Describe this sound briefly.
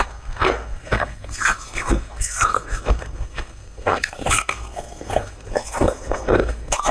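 Frozen ice being bitten and crunched between the teeth: a dense, irregular run of sharp cracks and crunches mixed with chewing, picked up close on a lapel microphone.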